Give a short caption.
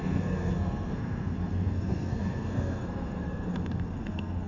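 Class 221 Super Voyager diesel-electric train pulling away from a station platform: its underfloor Cummins diesel engines run at idle.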